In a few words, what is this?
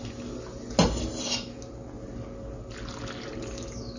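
ladle pouring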